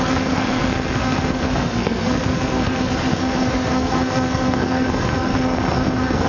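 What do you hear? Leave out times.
DJI Phantom 2 quadcopter's electric motors and propellers whining steadily in flight.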